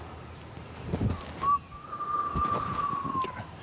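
A single long whistled note, held steady for about two seconds and dipping slightly at the end, after a soft thump about a second in.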